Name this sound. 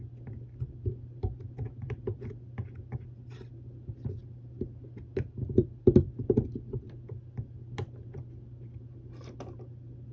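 soldering work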